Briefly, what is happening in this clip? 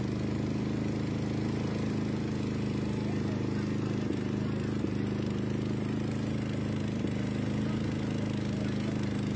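Motorboat engine running steadily at an even speed.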